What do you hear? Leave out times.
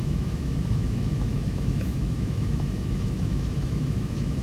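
Steady low rumble of room background noise, with a couple of faint taps from a stylus writing on a tablet screen.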